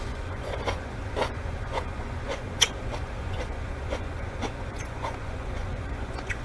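Close-up chewing of a raw mini sweet pepper: crisp crunches at irregular intervals, with one sharper crunch about two and a half seconds in.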